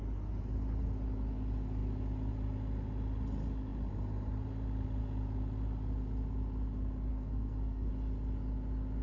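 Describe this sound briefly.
Diesel engine of a John Deere 35 P-Tier compact excavator running steadily while the hydraulics work the boom and swing the upper structure.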